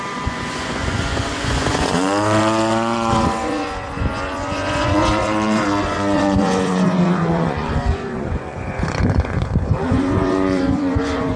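55cc single-cylinder gas engine of a Big Hots RC plane flying overhead, its propeller note rising sharply about one and a half seconds in, loudest for a second or so as it passes, then falling away, with another rise near the end.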